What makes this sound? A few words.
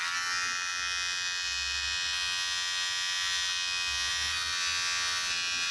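hair clipper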